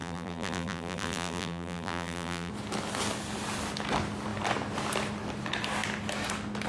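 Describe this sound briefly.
Clear plastic packaging crinkling and rustling in irregular bursts of scrapes as hands open the bag and handle the folded fabric inside.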